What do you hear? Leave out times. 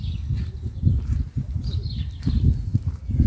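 Wind buffeting a phone microphone in uneven gusts of low rumble, with small birds chirping here and there.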